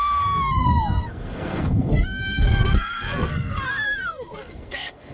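Two young riders screaming and laughing on a reverse-bungee slingshot ride in a run of long, high-pitched screams that rise and fall, with wind rumbling on the microphone.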